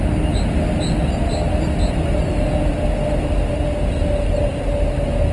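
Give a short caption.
Radio-controlled airboat's motor and propeller running, a steady low rumble with a faint hum that drifts slowly in pitch.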